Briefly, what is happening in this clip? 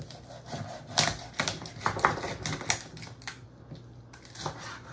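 Chef's knife cutting up whole raw chickens on a wooden cutting board: irregular sharp knocks as the blade goes through the joints and strikes the board, with smaller scrapes and clicks between. Three knocks stand out, well apart.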